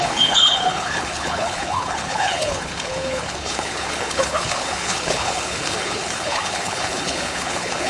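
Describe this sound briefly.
Water splashing as water polo players swim and thrash in a pool, a steady crackling patter, with voices of people on the deck in the background.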